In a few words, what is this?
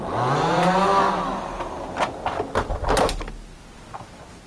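two-stroke engine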